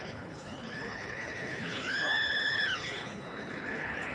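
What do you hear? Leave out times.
Horses whinnying several times over steady crowd chatter.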